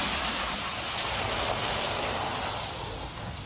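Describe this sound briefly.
Garden hose spray nozzle running steadily, water splashing onto an air conditioner condenser coil and into its base to rinse off foaming coil cleaner.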